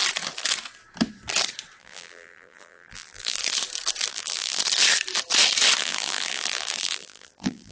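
Trading-card pack wrappers crinkling as they are pulled open and handled by hand, in two bouts: one lasting a couple of seconds at the start, and a longer one from about three seconds in.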